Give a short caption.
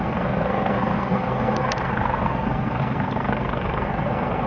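Eurocopter Dauphin fire-and-rescue helicopter flying low.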